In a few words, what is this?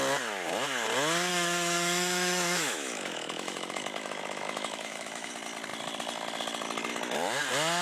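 chainsaw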